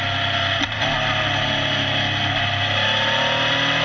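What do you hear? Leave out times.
Motorcycle engine heard from the rear of the moving bike.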